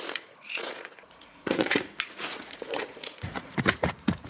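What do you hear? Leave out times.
Horse feed pellets poured from a plastic scoop into a plastic bucket.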